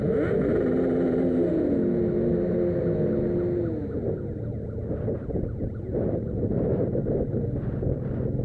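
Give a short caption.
Motorcycle engines in a slow group ride heard up close from one of the bikes: engines running with repeated rises and falls in pitch as the riders open and close the throttle and change gear.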